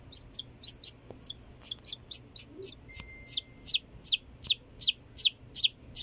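Newly hatched Peruvian gamefowl chick peeping over and over: short, falling peeps, paired at first, then single, louder and about three a second from about halfway on. A steady high-pitched whine runs underneath.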